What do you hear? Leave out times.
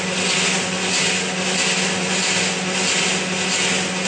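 Electric dough mixer of a noodle-making plant running, mixing a batch of flour and water.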